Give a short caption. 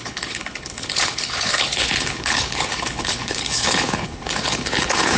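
Foil wrapper of a 2021 Panini Chronicles football card pack being torn open and crinkled by hand.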